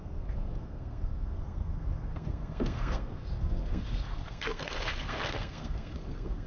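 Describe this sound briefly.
Wind buffeting the microphone with a steady low rumble while a bass angler handles his rod and reel.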